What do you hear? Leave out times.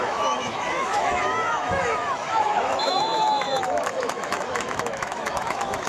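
Football crowd and sideline yelling and cheering during a running play.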